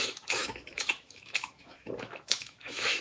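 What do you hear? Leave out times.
Close-miked eating sounds: meat being bitten off the bone and chewed wetly, in quick irregular smacks and crunches, with chopsticks clicking against the dishes.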